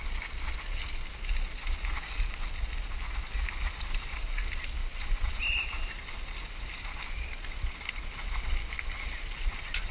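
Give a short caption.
Rumble and wind buffeting on a helmet-mounted camera as a mountain bike rides over a gravel track.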